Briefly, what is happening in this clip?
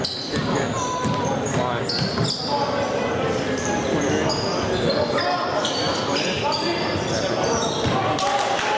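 Basketball game sounds in a large gym: a ball bouncing on the hardwood court, short high-pitched sneaker squeaks, and shouting from players, coaches and spectators, all echoing in the hall.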